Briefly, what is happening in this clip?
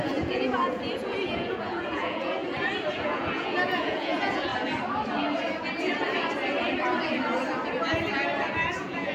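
Indistinct chatter of many people talking at once, steady with no pauses.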